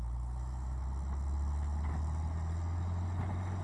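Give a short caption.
LiuGong motor grader's diesel engine running steadily as its blade pushes loose soil.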